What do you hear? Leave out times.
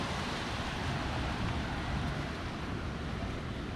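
Wind buffeting the microphone over a steady rush of sea surf.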